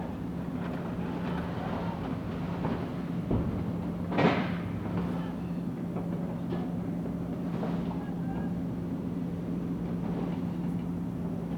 Soundscapes > Urban
Splott - Metal Clanging Distant Shouting Reversing Insects Traffic - Splott Beach Costal Path
Recorded on a Zoom H4N.
fieldrecording, splott, wales